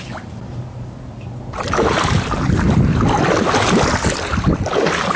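Water sloshing and splashing as a canoe's pole is pushed down into shallow backwater beside the wooden hull, starting suddenly about one and a half seconds in; before that only a few faint drips.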